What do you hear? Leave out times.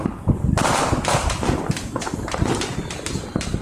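Fireworks going off in a dense, near-continuous barrage: many overlapping sharp bangs and pops, with no let-up, over a steady low rumble of more distant explosions.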